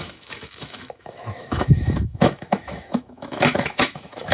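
A cardboard trading-card blaster box being handled and torn open: scattered tearing and crinkling, with a few sharp snaps. The snaps are loudest a little past halfway.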